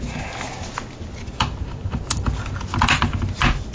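A few light clicks and knocks of a tool being handled against a wooden box, the sharpest about three seconds in, as a driver is brought to the screws.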